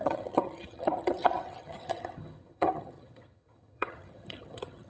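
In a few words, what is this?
clattering objects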